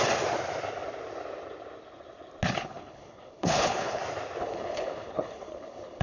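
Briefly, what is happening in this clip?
Consumer fireworks cake firing shots: three loud aerial breaks, each trailing off in a fading tail.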